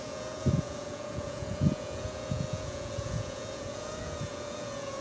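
Ryze Tech Tello mini quadcopter hovering, its propellers giving a steady buzzing whine that wavers slightly in pitch. Two low thumps come about one and two seconds in.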